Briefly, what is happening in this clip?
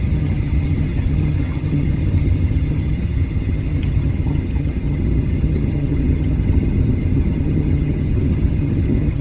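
Cabin noise inside a Boeing 737-800 taxiing: a steady low rumble of the engines at taxi power and the wheels rolling on the taxiway.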